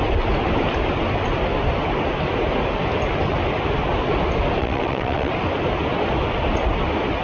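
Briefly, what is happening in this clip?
Creek water flowing steadily over a riffle, an even rushing sound.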